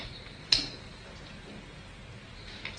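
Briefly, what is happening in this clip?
A few sharp clicks and light taps from handling a battery's XT60 plug and a brushless motor's wiring.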